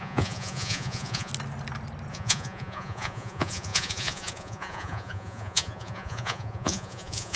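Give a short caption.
Hi-Lift farm jack being pumped: repeated sharp metal clacks from its ratcheting climbing pins and handle as a welded scrap-steel wedge is forced down into a red oak round. Now and then a short noisy burst of the oak cracking and splitting.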